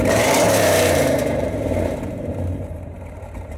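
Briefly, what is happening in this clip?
A 2014 Camaro SS's 6.2 L L99 V8, with an aftermarket cam, headers and a Flowmaster exhaust, heard at the tailpipe.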